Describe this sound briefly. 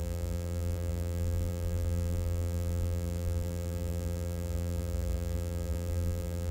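Steady electrical mains hum: a low, unchanging buzz with a row of higher overtones over faint hiss.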